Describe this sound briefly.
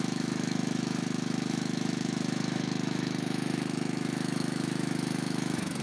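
Small Honda petrol engine of a portable generator running steadily after a cold start.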